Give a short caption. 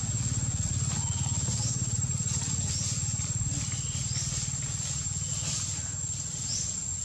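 Outdoor ambience.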